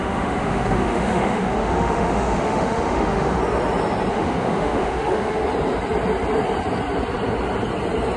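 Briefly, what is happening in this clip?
JR West Special Rapid electric train pulling into the platform.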